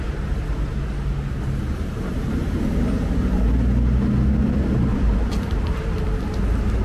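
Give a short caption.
City street traffic: car and truck engines running and passing, a steady low rumble.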